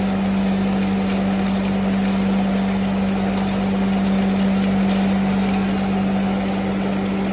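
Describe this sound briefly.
Zinc grinding machine running steadily, with an even, strong hum under a constant hiss of material being ground and small ticks.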